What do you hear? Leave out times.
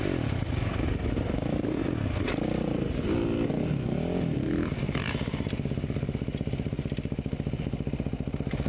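Dirt bike engine ridden hard, heard up close from the bike itself, its revs climbing and dropping again and again as the rider accelerates and shuts off.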